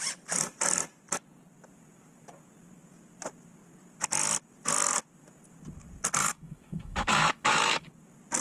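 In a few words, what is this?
cordless drill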